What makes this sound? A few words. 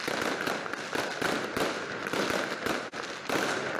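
fireworks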